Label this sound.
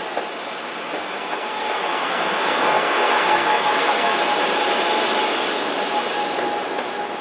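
passenger train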